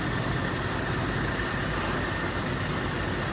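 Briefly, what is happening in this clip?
Steady machine hum, like an idling engine or generator: a low drone with a faint high whine over it, unchanging in level.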